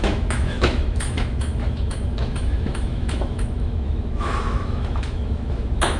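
Ping pong rally: the ball clicking off paddles and table back and forth, about four hits a second, for roughly four seconds before the point ends. One more sharp click a little before the end.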